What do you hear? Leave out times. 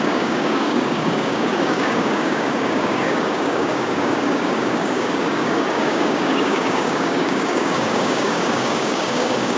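Steady outdoor ambience: an even hiss with faint insect buzzing.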